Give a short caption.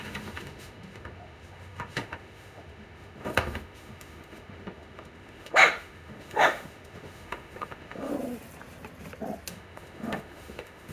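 F1B mini Bernedoodle puppies at play, giving scattered short yips and barks.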